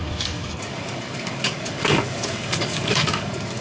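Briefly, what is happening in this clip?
Scattered sharp knocks and clicks from people moving about a kitchen in slippers and socks.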